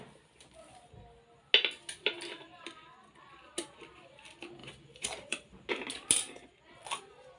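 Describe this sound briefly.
Sharp metallic clinks and taps from handling a tin of contact cement and its metal lid, as it is picked up and opened, coming irregularly.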